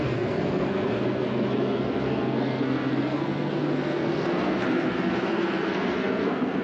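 A steady engine drone with a low hum, over a wash of outdoor noise.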